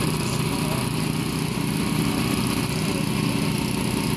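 Small engine running steadily at a constant speed: the power unit of hydraulic rescue tools (Jaws of Life) feeding the hoses to the spreader and cutter.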